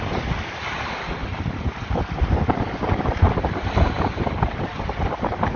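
Wind buffeting the microphone in uneven gusts, over small sea waves washing onto a sandy beach.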